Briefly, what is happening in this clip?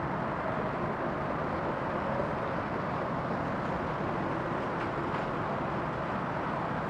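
Steady hiss of road traffic, with faint engine hums of passing vehicles coming and going.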